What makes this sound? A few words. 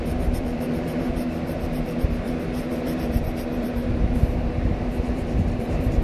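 pencil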